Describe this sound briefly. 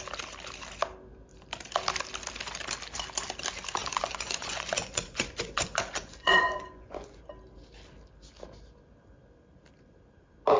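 Wire whisk beating egg whites in a glass mixing bowl.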